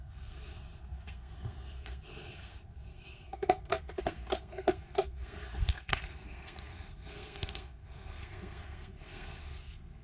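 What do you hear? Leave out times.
Tropos Air Reno ceiling fan running among other spinning fans, a steady low hum with scattered light clicks.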